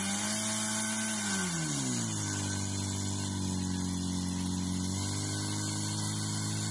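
Portable fire pump's petrol engine running at high revs, pumping water into the attack hoses. The revs sag about two seconds in, then hold steady and rise a little near the five-second mark.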